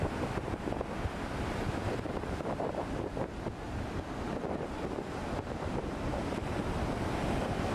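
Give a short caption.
Ocean surf washing in a steady noise, with wind buffeting the microphone.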